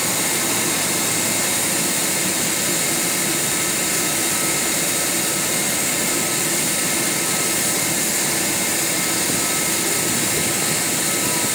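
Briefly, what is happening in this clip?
Boeing 737 Business Jet's twin turbofan engines running steadily at low power: an even rushing hiss with a thin, steady high whine.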